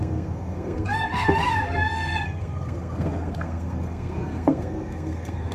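A rooster crowing once, a call of about a second and a half, over the faint scraping of a wooden spoon stirring thick beef stew in a pot. One sharp knock comes about four and a half seconds in.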